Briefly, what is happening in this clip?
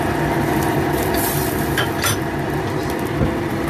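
Spatula stirring mushrooms in a wok as cornstarch slurry goes into the sauce, with a few sharp clinks against the pan.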